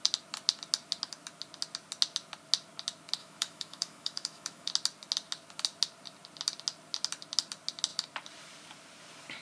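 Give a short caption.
A plastic paddle hairbrush with pink bristles handled right at the microphone, making runs of quick, light plastic clicks and ticks.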